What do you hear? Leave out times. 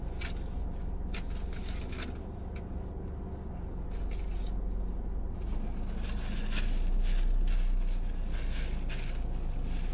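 Steady low rumble of a car running, heard from inside the cabin, with bouts of crinkling from a foil sandwich wrapper being handled.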